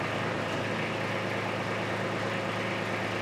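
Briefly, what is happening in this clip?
Kubota B2601 compact tractor's three-cylinder diesel running steadily while it drives the hydraulics that angle the plow blade.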